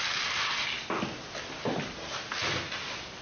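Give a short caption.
Footsteps and things being handled at a table: a rustle, a few light knocks.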